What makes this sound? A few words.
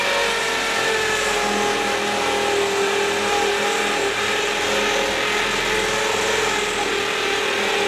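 shop vacuum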